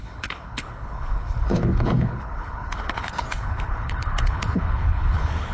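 A jammed Saker mini electric chainsaw being handled and knocked, giving sharp plastic clicks and knocks in irregular clusters. A short grunt-like voice sounds about two seconds in.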